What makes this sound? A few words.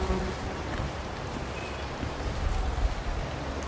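insect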